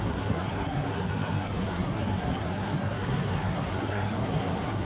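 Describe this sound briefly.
Steady, deep bass-heavy brown noise, an even rumbling hiss with no swells or breaks. The uploader presents it as beach surf recorded from indoors.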